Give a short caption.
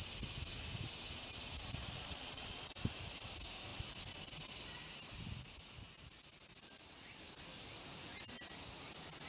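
A chorus of summer cicadas buzzing steadily at a high pitch.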